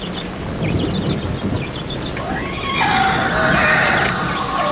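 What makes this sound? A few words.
chicken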